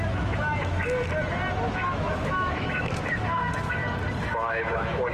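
Engines of a grid of race cars idling and revving together, with a rev that rises about four seconds in. A public-address announcer's voice carries over them.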